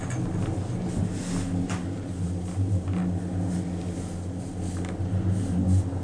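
Steady low hum inside a Doppelmayr eight-seat gondola cabin as it rides the haul rope between towers, with a few faint clicks.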